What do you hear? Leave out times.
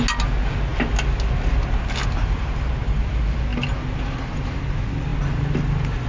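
Steel combination wrench clicking and clinking against the release bolt nut on the back of a truck's air spring brake chamber as it is turned in short strokes.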